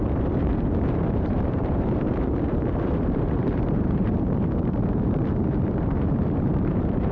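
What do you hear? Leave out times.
Steady loud rushing noise of a moving vehicle, with wind buffeting the microphone.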